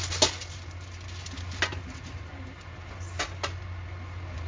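A steady low hum with a few light clicks and taps: a cluster about half a second in, one near two seconds, and two close together around three and a half seconds.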